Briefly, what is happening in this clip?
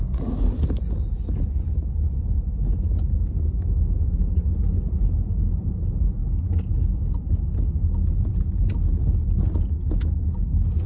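Steady low road and engine rumble inside a moving car's cabin, picked up by a hand-held phone, with scattered knocks and rubbing from the phone being handled.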